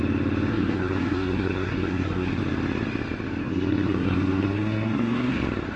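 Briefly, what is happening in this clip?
Triumph Scrambler 1200 XC's 1200 cc parallel-twin engine pulling the bike along, heard from the rider's seat. Its note rises with the revs in each gear and dips briefly at each gear change, several times over.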